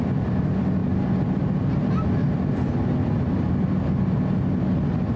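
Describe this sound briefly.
Cabin noise of an Airbus A350-900 climbing after takeoff, its Rolls-Royce Trent XWB turbofans heard through the fuselage at a window seat by the wing.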